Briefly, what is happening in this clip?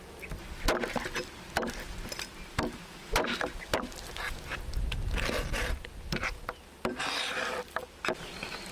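Meat cleaver chopping raw pork spare ribs on a wooden cutting board: a run of sharp, irregularly spaced chops against the wood.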